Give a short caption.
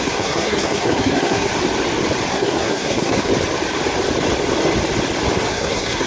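Fast mountain river rushing white over a stony bed.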